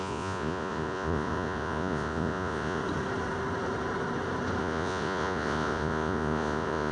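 R62 subway car's steady running hum and rumble, with a constant tone running through it, rising a little in level toward the end.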